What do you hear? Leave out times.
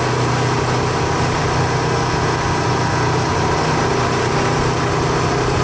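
Mash B-Side sidecar motorcycle's engine running steadily on the move.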